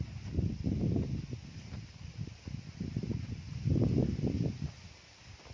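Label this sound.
wind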